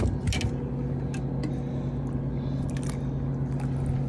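Boat engine idling with a steady low hum, with a couple of sharp clicks about half a second in.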